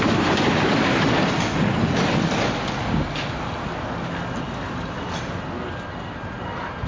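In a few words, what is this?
truck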